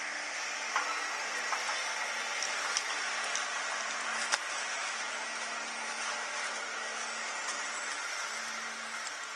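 Chairlift top-station machinery giving a steady low hum, with a few sharp clicks and knocks as the chair runs through the station, over a steady rush of wind and skis sliding off the chair onto the snow of the unloading ramp.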